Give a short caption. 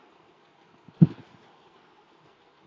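A few dull low thumps over a steady background hiss.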